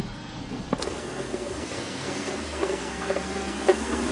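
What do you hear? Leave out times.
A motor vehicle engine running in the background.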